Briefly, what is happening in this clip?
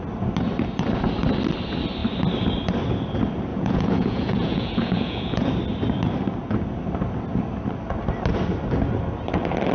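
Aerial firework shells bursting in a rapid series of sharp bangs.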